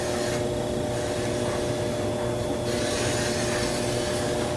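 Pencil scratching on kraft paper as a straight line is drawn along the edge of a square, over a steady background hum.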